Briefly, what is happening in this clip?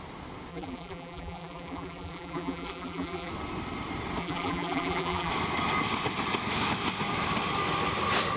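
Diesel-electric locomotive of a passenger train approaching with its engine running. The wheels of the locomotive and coaches run over the rails as the train passes.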